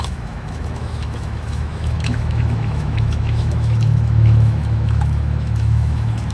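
Bulldogge puppy chewing and crunching a raw whole fish, with sharp clicks of teeth on flesh and bone scattered throughout, over a steady low hum.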